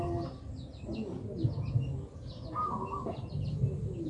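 Small birds chirping in quick, short calls again and again, over a low steady rumble.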